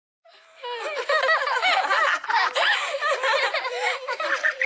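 Several children's voices laughing and chattering together, starting about half a second in after a brief silence.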